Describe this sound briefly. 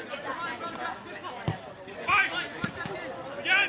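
Several men shouting and calling to one another across a football pitch, voices overlapping in short bursts, with a few sharp knocks in between.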